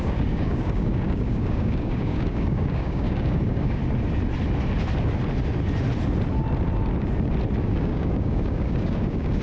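Steady rush of a moving passenger train, with wind buffeting the microphone.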